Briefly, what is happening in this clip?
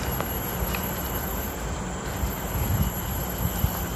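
Steady rumbling wind and handling noise on a handheld phone's microphone, carried by someone walking.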